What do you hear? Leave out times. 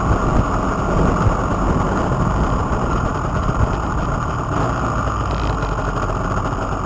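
Motorcycle engine running at road speed, with wind rushing over the microphone.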